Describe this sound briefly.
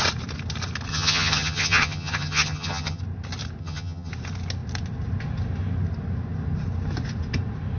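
Foil booster pack wrapper crinkling and crackling as it is worked open by hand.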